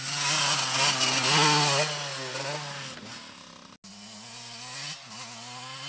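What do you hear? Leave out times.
Dirt bike engine revving hard as the bike rides past several times, its pitch rising and falling with the throttle and loudest as it passes close. Between passes a steadier engine drone continues underneath.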